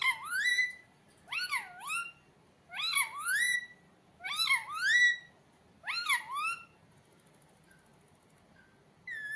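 Rose-ringed parakeet giving five loud, warbling call phrases, about one every one and a half seconds, each a run of quick up-and-down gliding notes. After a pause it gives one short rising note near the end.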